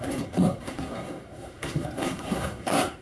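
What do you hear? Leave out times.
Unboxing a cardboard parcel by hand: scissors cutting through packing tape, cardboard flaps being pulled open and plastic wrapping rustling as the item is lifted out. A series of irregular clicks and rustles.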